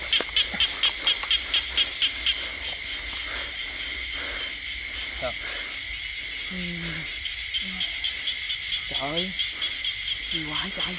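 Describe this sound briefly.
Night chorus of insects and frogs: a steady high trilling.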